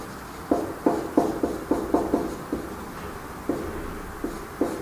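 Writing on a board: a run of quick, sharp taps and short strokes, several a second, in two runs with a brief lull in the middle.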